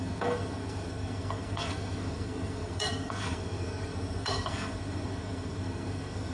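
A spoon clinking against a glass mixing bowl while potato sticks are stirred into gram-flour batter: four sharp clinks spread over a few seconds, the later two ringing, over a steady low hum.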